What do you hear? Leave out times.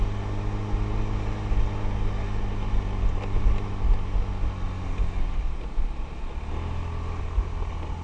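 Motorbike engine running while riding over rough concrete and dirt tracks, with steady low rumble.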